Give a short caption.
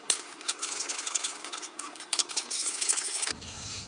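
Bosch angle grinder with a cut-off disc cutting into thin sheet steel.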